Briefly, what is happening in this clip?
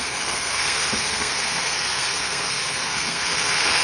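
Cluster beans, onions and tomatoes sizzling in a frying pan: a steady hiss that swells a few times.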